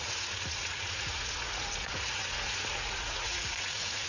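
Chopped onions sizzling steadily in hot oil in a large metal pot, stirred with a wooden spoon that gives a few faint scrapes; the onions are sautéing and nearly golden.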